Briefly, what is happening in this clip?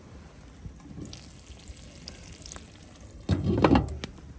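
Eggs sizzling faintly in a covered pan.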